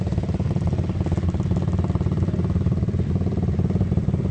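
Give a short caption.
A group of classic motorcycles idling together in a queue, a steady rumble of several engines at once.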